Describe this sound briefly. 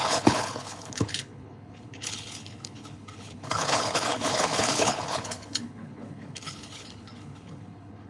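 Bubble tea being made: plastic cups knocking down on a scale and being handled.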